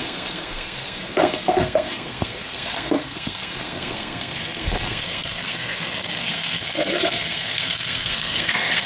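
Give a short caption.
Food sizzling in hot oil in a frying pan.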